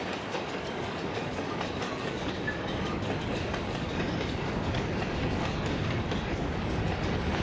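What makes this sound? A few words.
freight train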